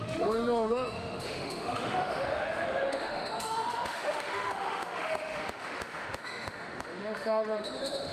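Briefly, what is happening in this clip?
Sounds of a basketball game in a large gym: a basketball bouncing on the hardwood court, with indistinct voices of players and spectators calling out throughout.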